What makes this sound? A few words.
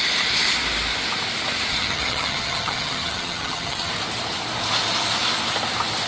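wind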